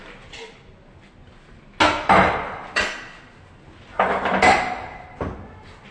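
Mixing bowls and a spatula knocking and clinking on a kitchen countertop. There are two clusters of sharp knocks, about one and a half seconds in and about four and a half seconds in.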